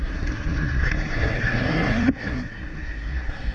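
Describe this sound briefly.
Motocross bike's engine revving hard, its pitch rising and falling over and over as the rider works the throttle and gears.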